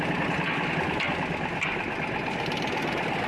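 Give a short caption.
Engines of small wooden fishing boats running steadily under way, over a steady rush of noise.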